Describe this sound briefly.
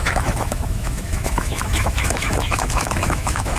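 A dog chewing and crunching grilled fish.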